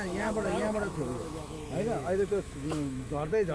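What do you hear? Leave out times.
A man talking.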